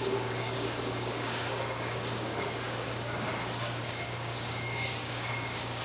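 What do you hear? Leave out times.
Steady low machine hum over constant background noise of a working fish market hall. The knife slicing through the fish loin is not distinct above it.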